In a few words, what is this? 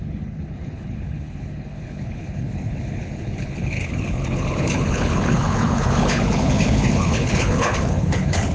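crossing bell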